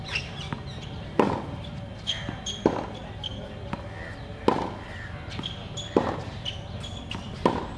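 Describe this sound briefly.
Tennis rally on a hard court.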